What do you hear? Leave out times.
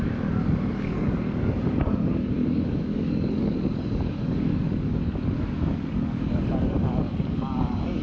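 Kymco Like 125 scooter underway, its single-cylinder engine humming steadily under wind rushing over the microphone and road noise.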